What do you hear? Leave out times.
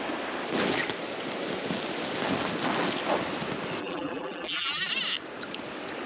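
River water flowing steadily.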